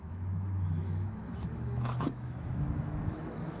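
Steady low hum of a motor vehicle engine running, with a brief higher sound about two seconds in.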